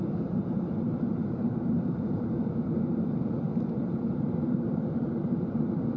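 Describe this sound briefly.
Steady cabin noise inside an Airbus A380-841 in flight: the rushing of airflow and the drone of its Rolls-Royce Trent 970 engines, heard through the cabin wall over the wing.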